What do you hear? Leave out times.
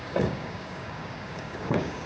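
Car doors of a 2024 Nissan Patrol clunking as they are worked: three loud thuds, the last two close together, with a lighter knock just after the last.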